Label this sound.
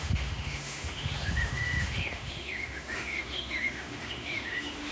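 birds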